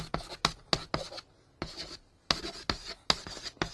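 Pen writing on paper: quick, irregular scratching strokes, several a second, with a brief pause partway through.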